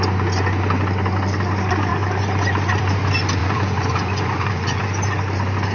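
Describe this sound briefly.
Diesel engine of earthmoving machinery running steadily, a low drone with light scattered rattles over it.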